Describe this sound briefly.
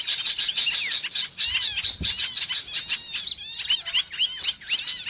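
Bird-lure recording: a dense chorus of many small songbirds chirping and trilling over one another without pause. It is billed as a mix of bulbuls (kutilang) and flycatchers (sikatan), played to draw wild birds in.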